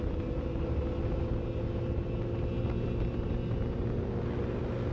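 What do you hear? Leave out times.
Racing kart engine running at high revs down a straight.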